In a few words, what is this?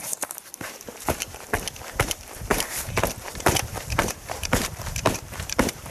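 footsteps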